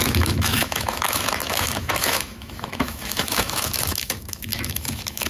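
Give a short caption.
Plastic Pocky packet wrappers crinkling and tearing open as they are handled. The sound comes in two long bouts of crackling, with quieter, sparser rustling between them.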